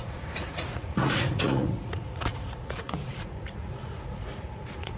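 Handling clatter from small-engine parts being worked by hand: one sharp clunk a little over a second in, then a few lighter clicks and taps.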